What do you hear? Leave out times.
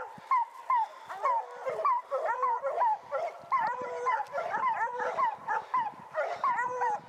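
Several hunting hounds baying in rapid, repeated calls while working the fresh scent of a bear.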